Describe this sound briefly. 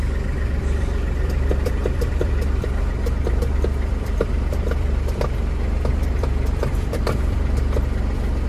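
Hino 500 truck's diesel engine idling steadily, heard from inside the cab, with occasional light clicks and rattles.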